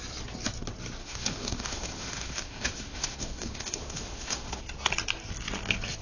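Cardboard from a shipping box being bent by hand, its slit flaps crackling in quick, irregular small clicks.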